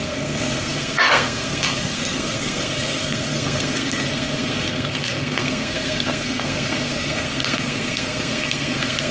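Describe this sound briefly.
Tomatoes and onions sizzling as they fry in a stainless steel sauté pan, with scattered knocks and scrapes of a wooden spatula against the pan as it is stirred.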